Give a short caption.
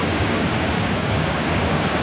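Ocean surf breaking and washing onto a sandy beach, a steady even rush.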